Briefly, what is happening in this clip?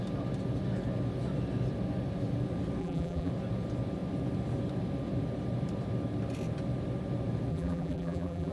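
Airliner's jet engines running steadily at low power, heard from inside the passenger cabin as the plane taxis, a constant drone with a thin steady whine over it.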